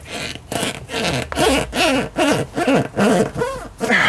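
A bladed screwdriver being worked through a motorcycle tyre's rubber and carcass cords, squeaking and rasping in short repeated strokes about three times a second. The loudest stroke comes near the end, as the blade is about to break through.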